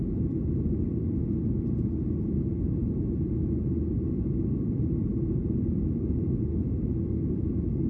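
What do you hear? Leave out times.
Cabin noise inside a Boeing 737-800 climbing after takeoff: its CFM56-7B turbofans and the rush of air make a steady, loud, low rumble with a faint hum over it.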